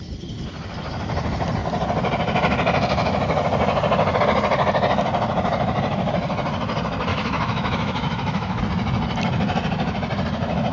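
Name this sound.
steam train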